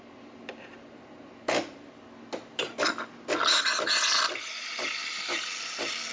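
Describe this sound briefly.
Nespresso capsule coffee machine starting a brew: a few clicks and knocks.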